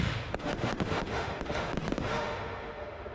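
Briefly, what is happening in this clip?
Fireworks display.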